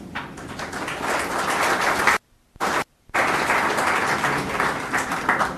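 Audience applauding, building up in the first second and dying away near the end. The sound cuts out completely twice, briefly, around the middle.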